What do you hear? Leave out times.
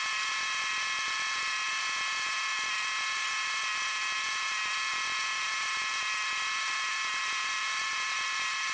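Compressed-air spray gun spraying lacquer.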